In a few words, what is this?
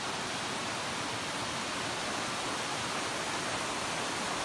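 waterfall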